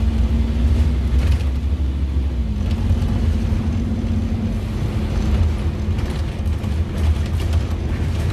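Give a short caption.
On board a Scania N230UD OmniCity double-decker bus under way: its Scania DC9 diesel engine, a nine-litre five-cylinder, and ZF Ecomat 5HP500 automatic gearbox running. A heavy low rumble with a droning note that dips and rises in pitch several times as the bus pulls along.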